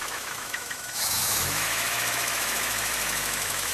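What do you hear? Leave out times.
The four-cylinder engine of a 1965 Triumph TR4 starting.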